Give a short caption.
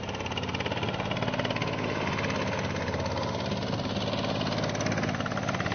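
Boat tractor's 20 hp Chinese diesel engine running steadily under load while ploughing a flooded paddy field.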